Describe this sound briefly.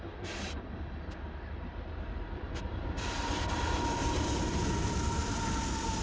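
Freight train's covered hopper and tank cars rolling past: a steady rumble of steel wheels on rail, with sharp clicks here and there.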